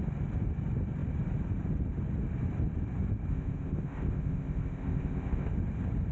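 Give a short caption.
Harley-Davidson Nightster 975's V-twin engine running at a steady cruise, with wind noise over the microphone.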